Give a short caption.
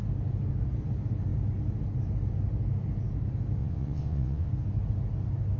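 Cabin noise inside a Melbourne Metro electric suburban train on the move: a steady low rumble from the running gear and motors, with a faint steady hum above it.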